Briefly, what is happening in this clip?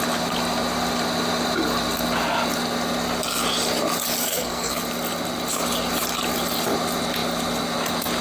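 Two people eating deep-fried chicharong bulaklak (crisp pork mesentery) and lettuce into lapel microphones: crunching and chewing with wet mouth sounds, broken by many scattered sharp crunches.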